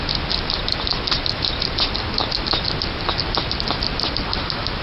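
European hedgehog feeding from a shallow metal tray, its mouth making a quick, steady run of small clicks, several a second, over faint background hiss.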